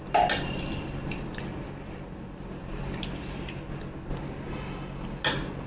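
Thick sambar poured from a steel ladle over idlis in a steel plate: soft dripping and squelching of the liquid, with two sharp clicks, about half a second in and near the end, over a steady low hum.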